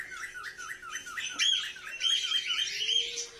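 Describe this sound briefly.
A roomful of caged small parrots (cockatiels, budgerigars and lovebirds) chattering and squawking together in fast runs of shrill, repeated calls, with a few short gaps.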